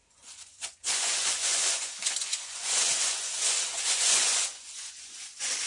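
Thin plastic bag rustling and crinkling as it is handled, in a long stretch from a little under a second in, then a shorter rustle near the end.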